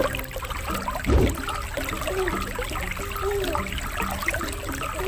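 Aquarium water bubbling and trickling from an air stone's stream of bubbles. There is one thump about a second in.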